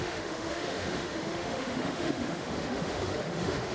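Quad bike (ATV) engine running steadily as the quad is ridden over a dirt field.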